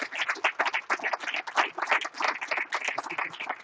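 Audience applauding: many people clapping at once in a dense, continuous stream.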